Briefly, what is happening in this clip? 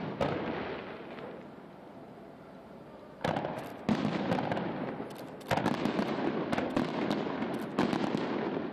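Fireworks display.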